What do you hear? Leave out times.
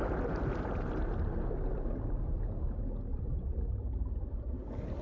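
Film soundtrack: a deep, rumbling noise that slowly fades.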